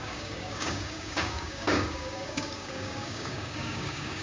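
Raw meat chunks dropped from a bowl into a large aluminium cooking pot of frying onions and tomatoes: four short thuds and knocks, the loudest about two seconds in with a brief ring, over a steady low rumble.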